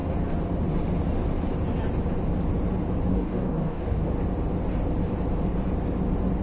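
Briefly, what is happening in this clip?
Inside a city bus on the move: steady engine drone and road noise, with short rattles and clicks from loose interior fittings now and then.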